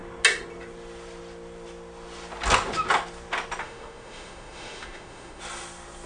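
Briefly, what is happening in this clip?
Someone moving about a quiet room and handling things, over a steady low hum.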